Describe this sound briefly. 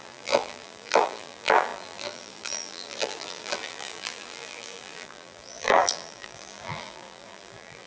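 Kitchen knife cutting peeled tomatoes on a wooden cutting board: irregular sharp knocks as the blade strikes the board, often two or three in quick succession, with short pauses between.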